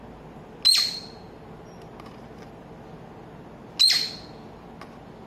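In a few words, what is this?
cockatiel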